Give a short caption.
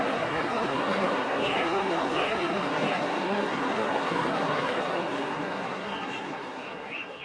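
Waterfall rushing steadily with birds chirping over it.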